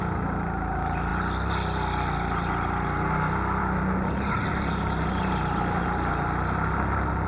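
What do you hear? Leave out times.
Go-kart heard from on board, its motor pitch rising and falling over and over as it accelerates out of corners and eases off into the next ones.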